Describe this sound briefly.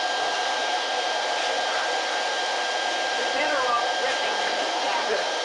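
Blow dryer running steadily on a dog's wet coat after its bath: an even, loud rushing with a thin steady whine in it.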